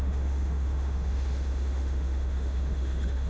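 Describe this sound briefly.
Steady low rumble of a car's engine and road noise heard inside the cabin while driving.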